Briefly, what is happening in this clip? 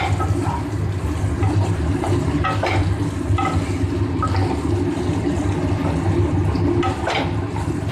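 Spatula stirring cauliflower, potato, tomato and peas frying in oil in a pan, with several short scrapes and knocks of the spatula against the pan over a steady sizzle.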